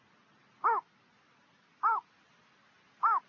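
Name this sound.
heron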